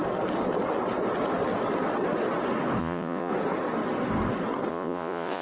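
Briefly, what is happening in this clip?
Steady road and engine noise inside the cabin of a car driving at moderate speed, with a few brief low thumps.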